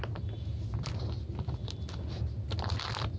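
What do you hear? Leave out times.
Hands crumbling, scooping and sifting dry, gritty grey crumbled blocks in a plastic basin. The material gives irregular crunchy, rustling pours with many small crackles between them, and several louder bursts as handfuls are squeezed and dropped.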